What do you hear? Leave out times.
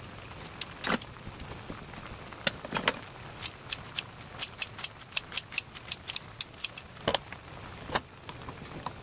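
Pan of napa cabbage soup with perilla-seed powder at a rolling boil.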